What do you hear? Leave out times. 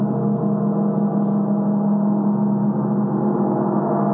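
Large 60-inch symphonic gong sounding continuously: a dense, steady wash of many overlapping tones.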